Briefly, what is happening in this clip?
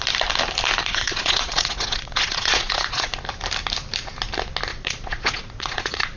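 Foil hockey-card pack wrapper crinkling and crackling under the fingers as it is worked at to tear it open; the wrapper does not want to rip.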